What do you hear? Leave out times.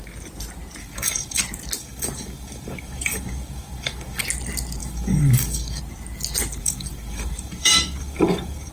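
A person chewing a mouthful of spaghetti, close to the microphone.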